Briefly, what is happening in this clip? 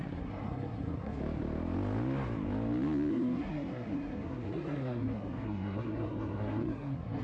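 Honda dirt bike's four-stroke engine heard from on board, its note climbing and falling over and over as the throttle is opened and closed, with brief drops when the throttle is shut off.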